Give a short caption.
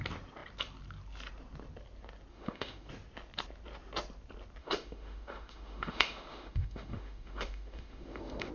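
Chewing and crunching of crispy pata, a deep-fried pork leg, as fingers pick crackling skin and meat off it: many short crisp crunches and clicks.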